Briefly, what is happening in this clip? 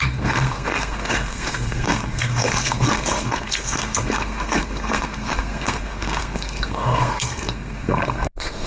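Close-miked eating sounds.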